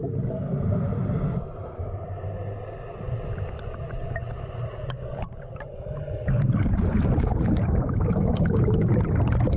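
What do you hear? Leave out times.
Scuba diver breathing through a regulator underwater.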